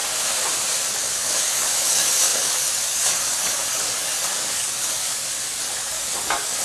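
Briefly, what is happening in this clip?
Chopped onions sizzling in a dry stainless steel pan with no oil, stirred with a spatula, with a few clinks along the way.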